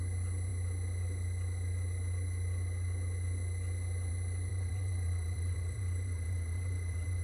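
Myford Super 7 lathe running steadily with a deep, constant hum and a faint high whine, while a slot drill held in an ER32 collet chuck on the tool post bores out aluminium. The cut runs smoothly with no chatter.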